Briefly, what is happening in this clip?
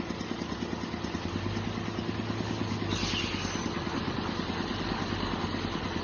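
Engines of a heavy truck and a small farm tractor running steadily.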